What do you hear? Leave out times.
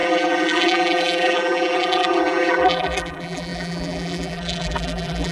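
Diesel locomotive air horn sounding a long blast of several notes at once.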